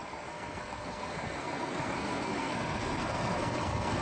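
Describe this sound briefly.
Cummins ISM 350 inline-six diesel idling steadily in a mixer truck, growing louder as it is approached with the hood open.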